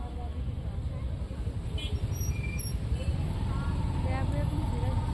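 Dense road traffic heard from a two-wheeler riding in the jam: a steady low rumble of engines that grows louder, with crowd voices and short pitched tones scattered over it, and a held tone in the second half.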